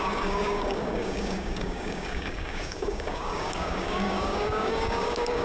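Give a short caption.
Electric mountain bike's motor whining under pedalling, its pitch gliding up and down with speed, over a low rumble.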